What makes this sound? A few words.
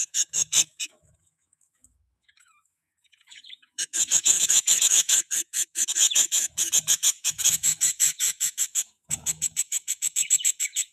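budgie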